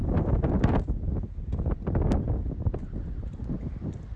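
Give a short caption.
Wind buffeting a phone's microphone: a loud, gusty rumble with irregular thumps.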